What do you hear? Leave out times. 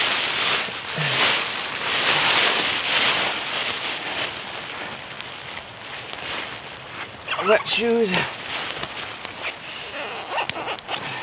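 Rustling and crinkling of gear and a bag being handled on dry leaf litter.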